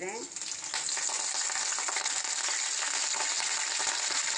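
Curry leaves sizzling and crackling as they are dropped into hot oil for tempering. The hiss starts about half a second in, grows a little louder, and then holds steady.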